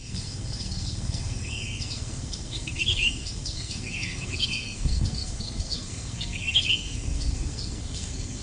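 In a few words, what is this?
birds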